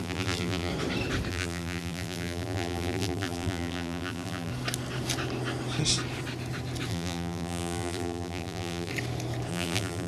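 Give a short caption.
Staffordshire bull terriers panting steadily, over a steady low hum. The dogs are hot and cooling down after exercise.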